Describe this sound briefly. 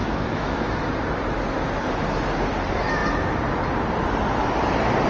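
Road traffic: cars driving past close by, a steady wash of engine and tyre noise.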